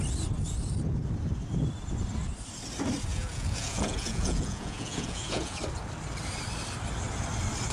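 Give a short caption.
Radio-controlled monster trucks running and revving their motors as they drive and jump off a wooden ramp, with a whining motor note and scattered knocks from landings and tumbles.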